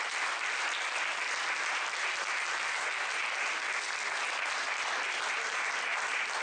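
Audience applause, sustained and steady.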